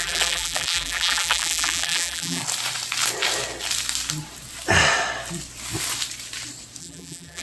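Clear plastic packing wrap crinkling and crackling in irregular bursts as a hatching egg is unwrapped by hand, busiest in the first couple of seconds.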